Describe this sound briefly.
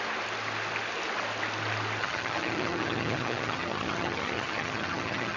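Shallow rocky creek rushing over stones in white-water riffles: a steady, even rush of water.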